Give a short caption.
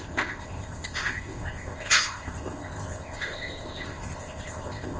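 Steady low hum and faint water trickle of an aquarium filter, with a few short crinkles of the foil face-mask sachet as it is handled.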